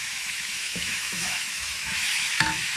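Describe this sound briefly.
Cucumber and pork sizzling in a wok as a wooden spatula stirs them.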